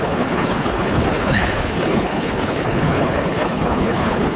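Sea surf washing against shoreline rocks, with wind buffeting the microphone, a steady rushing wash; one short sound stands out about one and a half seconds in.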